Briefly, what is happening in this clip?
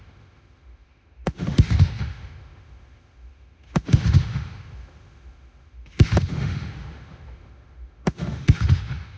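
Fireworks display.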